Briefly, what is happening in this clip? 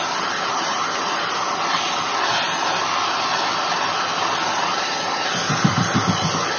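Shark DuoClean vacuum running with its crevice tool, sucking up a pile of sequins, confetti and small craft bits from carpet, with small pieces clicking as they go up the tube.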